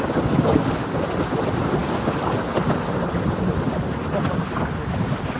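Wind buffeting the microphone at an open car window, over the steady rumble of the car rolling along a rough, stony track.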